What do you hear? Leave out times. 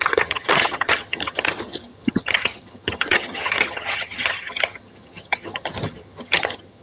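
Packaging of a rapid antigen test kit being torn open and crinkled by hand.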